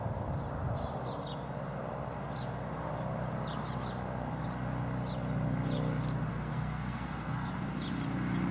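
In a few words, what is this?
engine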